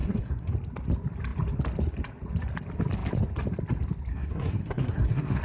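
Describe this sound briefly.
Mountain bike rattling and clattering over a rocky dirt trail, its tyres running on loose stones.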